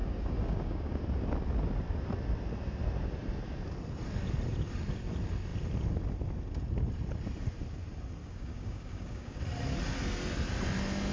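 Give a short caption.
Sport motorcycle riding at road speed, its engine running under heavy wind buffeting on the microphone.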